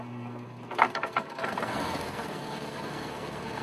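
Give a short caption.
Piston engine of a Storch-type high-wing light aircraft.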